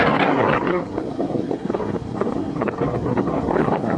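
Wind buffeting the microphone of a camera moving along at cycling speed, in uneven gusts that are loudest about the first second.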